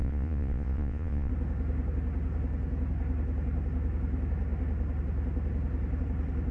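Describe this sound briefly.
Panasonic top-loading washing machine spinning its tub at speed: a steady motor hum with a low rumble that holds even throughout.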